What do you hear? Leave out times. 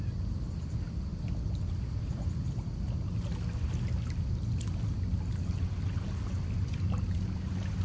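Small lake waves lapping and trickling against shoreline rocks over a steady low wind rumble.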